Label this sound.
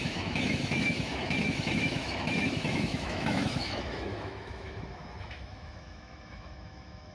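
train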